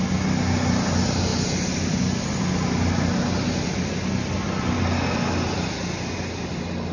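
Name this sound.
diesel train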